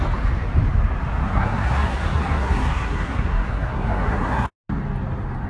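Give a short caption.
Freeway traffic rushing past close by.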